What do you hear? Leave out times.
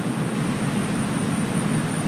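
Steady rushing of river water, unchanging.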